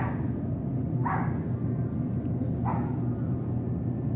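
A dog barking three times, each bark short and spaced a second or more apart, over a steady low hum.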